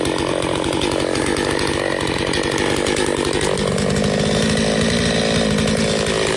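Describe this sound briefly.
Chainsaw running under load while cutting a large sycamore round into firewood, its engine pitch dipping and recovering several times.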